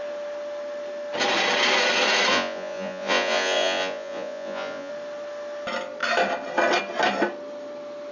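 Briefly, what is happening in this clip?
Steel parts of a homemade rocket stove being handled and fitted together: clusters of metallic clinks and knocks, and two scraping rubs as a rusty steel pipe slides against the steel-plate body.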